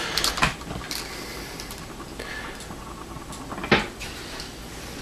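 A few light knocks and handling sounds from a wooden strip and PVC pipe being moved on a wooden bench, the sharpest knock about four seconds in.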